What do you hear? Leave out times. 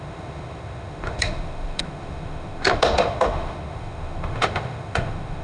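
Scattered sharp metallic clicks and taps from a hand driver tightening the radio's mounting bolts into the chassis.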